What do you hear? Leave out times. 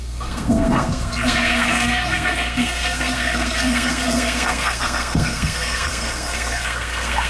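Toilet flushing after a cat paws down the tank's flush lever.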